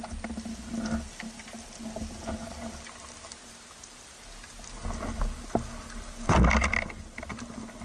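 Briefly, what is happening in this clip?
Muffled underwater sound through an action camera's waterproof housing: low rumbling water movement and scattered soft knocks and clicks as a spearfisher handles a banded speargun and a speared fish.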